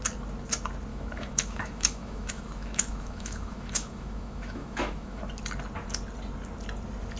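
A person chewing fried martabak mie bihun close to the microphone: irregular crisp clicks and crunches, about ten of them, sharper and more frequent in the first half.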